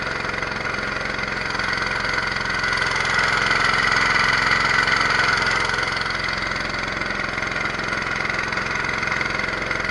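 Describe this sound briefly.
The 212cc single-cylinder small engine of a jet-drive boat runs steadily.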